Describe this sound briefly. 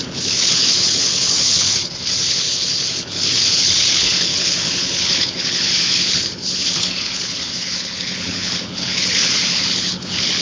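A wooden straightedge scraped back and forth over fresh cement plaster on an AAC-block wall to level it.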